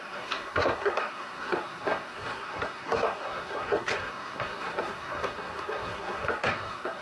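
Hand screwdriver driving the action screws into a Hatsan Flash PCP air rifle: scattered light clicks and small knocks of metal and tool handling, irregular, with a few sharper clicks in the middle and near the end.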